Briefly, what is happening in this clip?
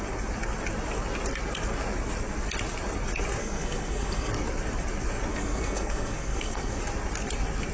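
Light rain: scattered raindrops ticking irregularly on a vehicle, over a steady low rumble.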